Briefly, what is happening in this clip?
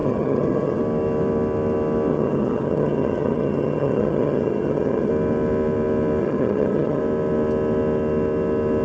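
Airbus A320 turbofan engine heard from a window seat over the wing.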